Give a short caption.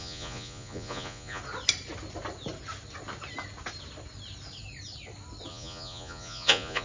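Domestic chickens clucking as they forage.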